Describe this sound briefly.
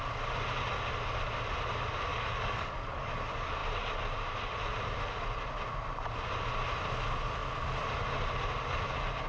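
Honda Hornet 750 motorcycle's parallel-twin engine running steadily as it rides along at road speed, with wind and road rush on the handlebar camera's microphone.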